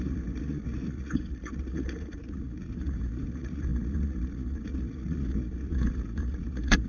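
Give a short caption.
Mountain bike riding a snowy forest trail: a steady low rumble of tyres and wind on the microphone, with several sharp knocks and rattles as the bike goes over bumps.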